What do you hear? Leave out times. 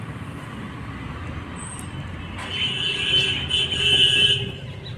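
Low, steady rumble of a motor vehicle engine running.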